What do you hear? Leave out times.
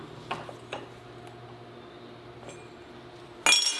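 Clicks and knocks of steel against a cast-iron bench vise as a freshly welded tab-and-pipe part is handled, ending in a loud, ringing metal clank as the part comes out of the vise jaws. A steady low hum lies underneath.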